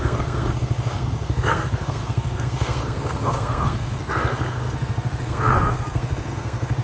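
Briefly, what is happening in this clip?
Honda CRF single-cylinder four-stroke dirt bike engine idling low and steady.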